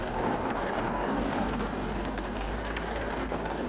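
Polestar 2 electric car driving on a test track: a steady rushing of tyre and wind noise.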